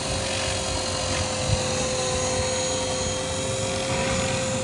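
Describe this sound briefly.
Walkera V450D03 electric RC helicopter flying in gusty wind: a steady whine from its motor and rotors.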